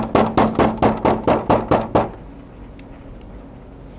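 A hair stacker is tapped on the bench to even the tips of a clump of bull elk hair: about a dozen quick, sharp knocks, roughly five a second, stopping a little after two seconds in.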